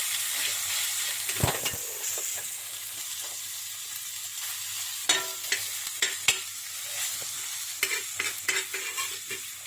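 Shredded mutton frying in a little oil on a flat tawa griddle, sizzling steadily, while a metal spatula stirs it with scrapes and clinks against the pan at intervals, several of them near the end.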